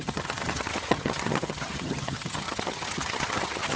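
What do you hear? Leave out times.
Steady rain falling on foliage and on an umbrella overhead.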